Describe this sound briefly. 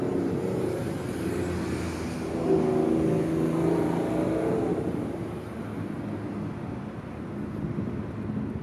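City street traffic with motor vehicles passing.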